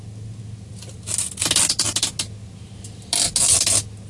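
Thin protective plastic film being peeled off the glossy plastic face of a control bar, crackling in short stretches, with the loudest crackle near the end.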